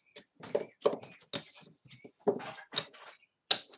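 Casino chips clicking against each other on a felt craps layout as a hand picks up the losing place bets after a seven-out: a dozen or so sharp clicks at irregular intervals.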